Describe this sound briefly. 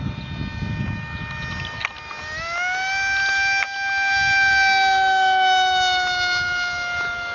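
Radio-controlled model powered glider's motor and propeller whining steadily in flight, with a low rumble underneath.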